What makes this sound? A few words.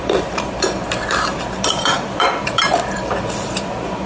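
plate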